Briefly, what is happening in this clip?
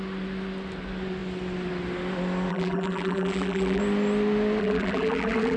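A motor vehicle engine running nearby.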